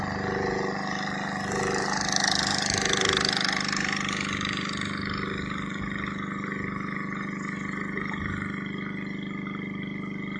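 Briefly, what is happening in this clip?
Pumpboat engine running steadily at cruising speed, with the rush of the wake along the hull.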